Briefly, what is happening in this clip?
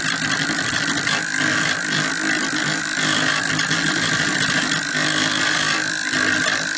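Model diesel locomotive running under power: a steady mechanical whine with a fast rattle of small clicks.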